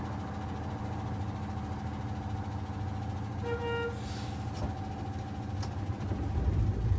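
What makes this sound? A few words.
tram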